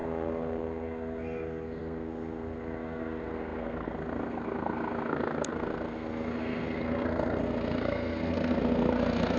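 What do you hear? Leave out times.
BK 117 air-rescue helicopter flying low overhead, its rotor beating rapidly over the turbine whine. The sound grows louder as it comes overhead, with the tones sweeping and shifting as it passes.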